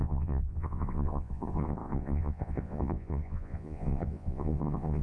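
Water sloshing and churning heard through an action camera's microphone held underwater: a dull, muffled sound with the high end cut off, full of irregular knocks and thuds.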